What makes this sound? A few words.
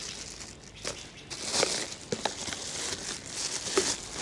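plastic bag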